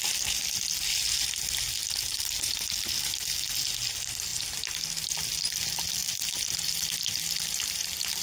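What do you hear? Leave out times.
Sausage slices frying in oil in a steel frying pan.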